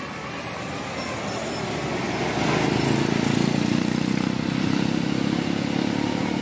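A large tour coach's engine and tyres passing close by on a hill road, growing louder about two seconds in and staying loud for several seconds as it goes past.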